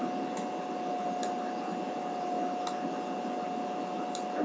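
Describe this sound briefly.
Computer mouse clicking while a spline is edited.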